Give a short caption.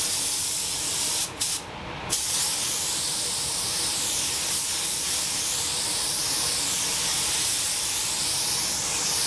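Gravity-feed air spray gun hissing steadily at about 2 bar as it sprays a first coat of paint onto a car body.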